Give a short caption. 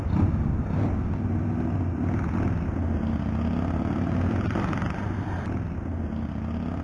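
Street traffic with trams running past on street track: a steady low rumble of motors and wheels, with a few short knocks.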